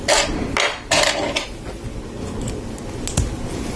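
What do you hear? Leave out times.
Hard plastic Lego bricks and plates being handled and pressed together: scattered clicks, taps and scraping, in clusters.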